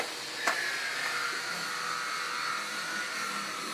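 Small electric motor running steadily with a wavering high whine, typical of a hand power tool. Two sharp knocks come in the first second, about half a second apart.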